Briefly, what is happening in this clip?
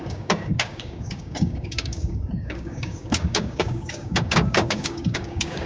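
Hailstones striking a car's roof and windshield, heard from inside the cabin.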